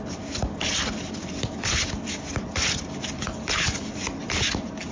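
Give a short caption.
A deck of tarot cards being shuffled by hand: cards slapping and sliding against each other in quick, irregular clicks, with short pauses.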